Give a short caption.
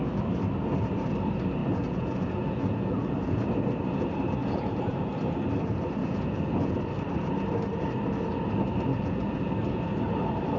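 Tobu 100 series Spacia limited express train running at speed, heard from inside the passenger car: a steady rumble of wheels on the rails with a faint steady whine.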